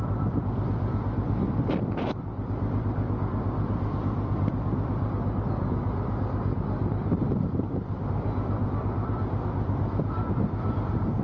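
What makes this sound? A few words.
ship engine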